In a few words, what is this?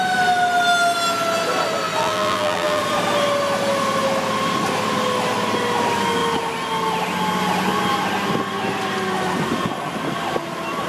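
fire truck siren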